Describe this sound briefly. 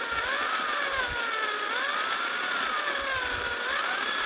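Bosch electric drill running a hand coffee grinder through a drill adapter, grinding coffee beans.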